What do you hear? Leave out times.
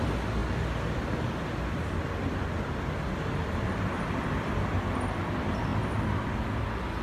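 Steady low rumble of distant road traffic, an even city background hum with no single event standing out.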